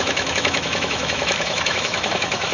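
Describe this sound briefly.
Homemade motor-driven wood lathe running, a square wooden beam spinning on belts and bicycle-rim pulleys: a steady, fast, even clatter.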